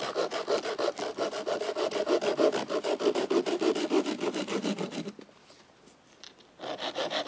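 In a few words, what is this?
hand saw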